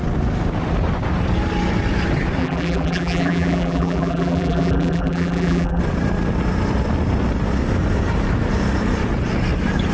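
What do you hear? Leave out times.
Go-kart engine running hard, heard from the driver's seat, its pitch dipping and climbing as the kart slows for corners and accelerates out of them, with wind noise over it.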